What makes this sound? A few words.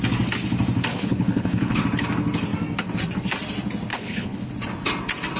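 kitchen utensils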